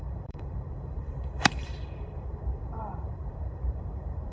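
A single crisp click of a wedge's clubface striking a golf ball off the tee, about one and a half seconds in, over a steady low rumble of wind on the microphone.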